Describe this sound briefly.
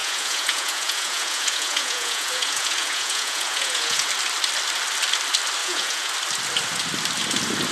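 Heavy rain pouring.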